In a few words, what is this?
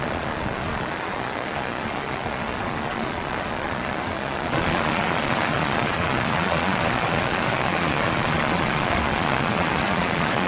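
rushing noise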